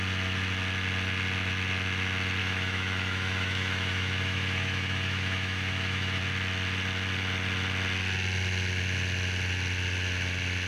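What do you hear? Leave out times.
Parajet V3 paramotor's two-stroke engine and propeller running steadily at power.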